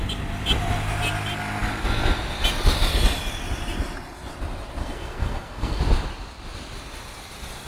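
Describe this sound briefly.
Motor vehicles passing close.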